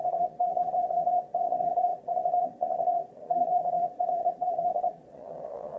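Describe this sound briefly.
Morse code (CW) received on a Yaesu FTDX3000 ham transceiver.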